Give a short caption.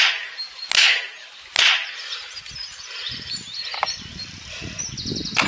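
An axe striking plastic felling wedges driven into the cut of a large tree trunk.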